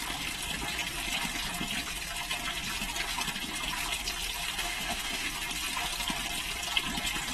yokohama, drain and waste water at the street
A hidden drain close to the walking path of the street. First a continous flow of waste water then a sudden bigger wave.
international city scapes - social ambiences and topographic field recordings
29 June 2011